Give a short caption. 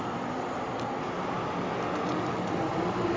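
MTR M-Train electric multiple unit running through an underground station without stopping.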